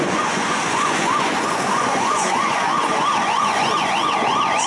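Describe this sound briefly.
Tram running with a steady rumble and rattle.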